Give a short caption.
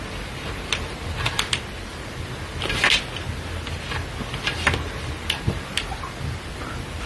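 Scattered faint clicks and taps from a pet rabbit moving and nosing about on a carpet beside a power strip and cable.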